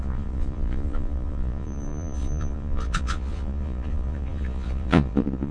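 Mercedes Sprinter 4x4 van's engine idling steadily as a low, even hum, with a few light clicks and one sharper knock about four and a half seconds in.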